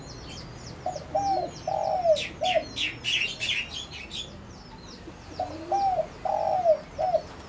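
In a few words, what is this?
dove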